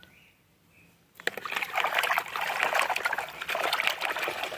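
Water sloshing and splashing in a bucket as a hand scrubs a muddy plastic dinosaur toy under the water, starting about one and a half seconds in and stopping just before the end.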